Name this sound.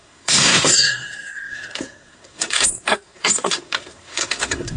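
rifle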